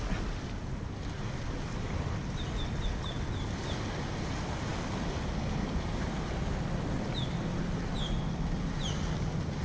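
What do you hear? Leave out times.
Small waves washing on a sandy beach with wind buffeting the microphone: a steady rushing hiss.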